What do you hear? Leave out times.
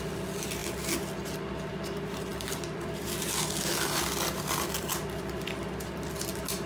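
Masking tape being peeled slowly off the edge of paper.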